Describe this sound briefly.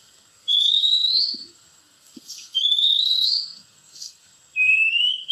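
Whistled bird call repeated at a steady pace.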